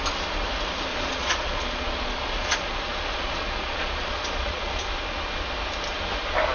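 Switches on a Boeing 737-800's overhead panel being flipped one by one: a scattering of short, sharp clicks, the loudest about two and a half seconds in. They sound over the steady hum of the flight deck.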